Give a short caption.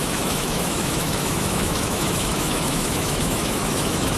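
Heavy rain pattering steadily on a tin roof.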